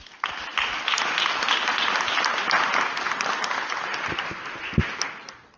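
Audience applauding, starting about half a second in and fading out near the end, with a single thump about five seconds in.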